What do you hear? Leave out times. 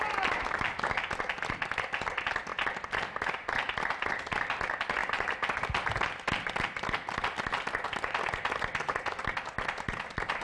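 A long, steady round of applause from a studio group clapping together.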